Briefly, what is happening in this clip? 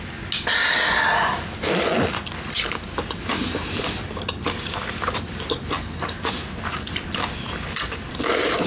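Eating spicy noodle soup from a metal bowl.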